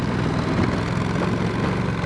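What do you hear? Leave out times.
Engine of an Argo 8x8 Frontier amphibious ATV running steadily as it drives into a pond and churns through shallow muddy water.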